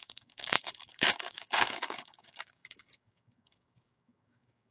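Foil wrapper of a Panini Prizm basketball card pack being torn open and crinkled by hand: a run of crackling rips over the first two and a half seconds, then only a few faint ticks.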